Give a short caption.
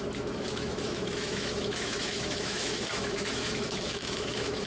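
Steady rushing background noise with a low hum, and a few soft crinkles of plastic packaging being handled.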